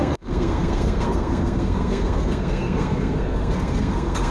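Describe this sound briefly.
Indian express passenger train running on the line: a steady rumble of the coaches with the wheels clicking over the rails.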